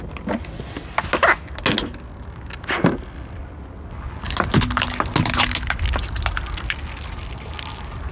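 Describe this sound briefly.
Plastic objects cracking and snapping under a slowly rolling car tyre: a run of sharp cracks.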